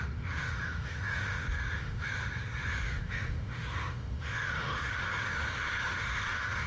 Soundscapes > Nature
Murder of crows 09/10/2024
Murder of crows
fall, birds, birdsong, bird, field-recording, rural, nature